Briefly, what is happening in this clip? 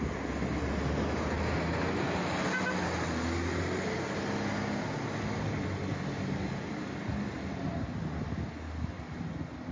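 Iveco Acco garbage truck with a MacDonald Johnston body driving past.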